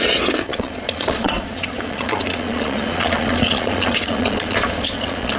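Close-miked wet eating sounds of fufu with soup eaten by hand: soft sticky squishes of chewing, with scattered lip smacks and mouth clicks.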